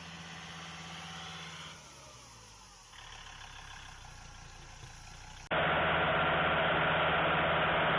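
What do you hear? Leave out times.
Kubota L3750 tractor's diesel engine running.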